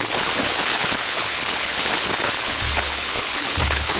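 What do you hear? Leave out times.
Strawberry-cherry jam simmering in a cast iron pot, giving a steady crackly bubbling hiss as the sugar comes up to temperature.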